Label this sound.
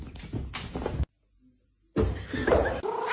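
cat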